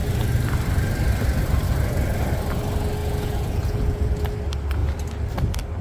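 Low rumble of a car heard from inside the cabin as it pulls slowly into a parking space, with several sharp clicks in the last two seconds.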